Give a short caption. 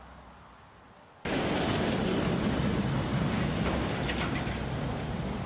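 Road traffic noise.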